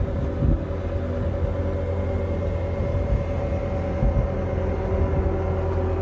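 Compact track loader's diesel engine running at a steady speed, a constant low rumble with a steady hum above it.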